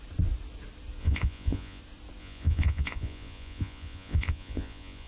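Computer mouse clicking: about seven separate clicks, with a quick pair about two and a half seconds in, over faint room hiss.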